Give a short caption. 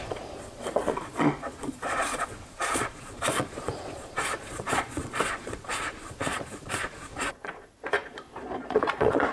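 Hands working on an oil filter change: scattered light clicks, taps and rubbing of parts.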